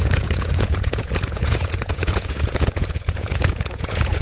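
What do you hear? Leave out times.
Wind buffeting the microphone of a camera on a moving bicycle: a heavy low rumble with constant irregular crackle.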